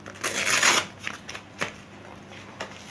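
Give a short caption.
Topps sticker packet torn open by hand.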